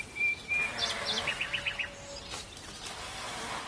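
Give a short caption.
Birds chirping and trilling outdoors, with a few sharp knocks and clatters of firewood being handled and fed into a sheet-metal wood stove; one metallic clang rings on briefly.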